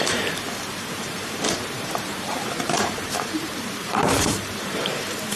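Pages of a paperback book being turned by hand: a few faint paper flicks, then one louder page flip about four seconds in.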